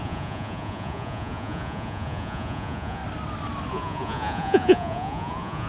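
An emergency vehicle's siren wailing: a slow rise, a long fall, then rising again near the end, over steady background noise. Two short, sharp blips in quick succession, the loudest sounds, come about four and a half seconds in.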